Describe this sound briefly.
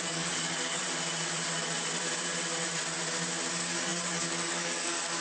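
Multirotor camera drone flying, its electric motors and propellers making a steady, loud buzz with a stack of tones whose pitch wavers slightly as it manoeuvres.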